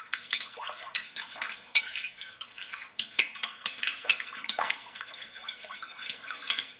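A metal spoon stirring in a ceramic bowl of soapy water and oil, with quick irregular clinks against the bowl's sides, some of them ringing briefly.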